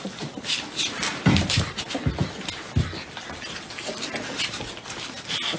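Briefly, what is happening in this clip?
Caucasian Ovcharka puppies eating dry kibble together: scattered small crunches and clicks of chewing.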